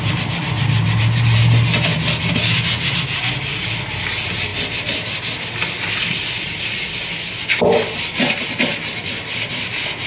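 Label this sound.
sink scrubbing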